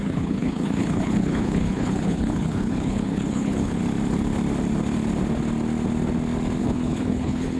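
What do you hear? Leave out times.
Racing kart's engine at speed, heard from the driver's helmet camera through a lap.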